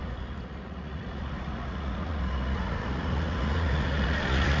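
Engine of a light truck coming up the street: a steady low hum with a rushing noise that grows louder over the second half.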